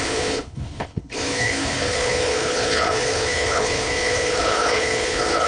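Corded electric dog-grooming clippers running with a steady, even hum as they trim a wet Schnauzer's coat. The sound drops out briefly about half a second in, then carries on.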